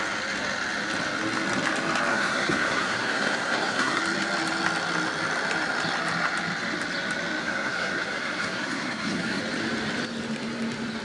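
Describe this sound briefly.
OO gauge model train locomotives running on the track: a steady electric-motor whine with wheels clicking over the rail joints.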